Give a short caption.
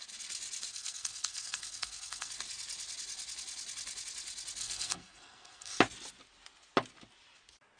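Sandpaper rubbed by hand over an old cast-iron flat iron.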